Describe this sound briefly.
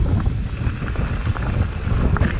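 Wind buffeting the microphone of a mountain bike's handlebar camera on a descent, mixed with the tyres rolling over a dirt trail.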